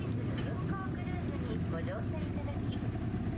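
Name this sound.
boat engine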